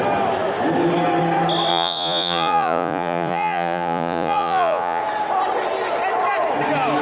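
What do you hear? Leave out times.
Crowd and coaches shouting in a gym hall during a youth wrestling match, several voices overlapping.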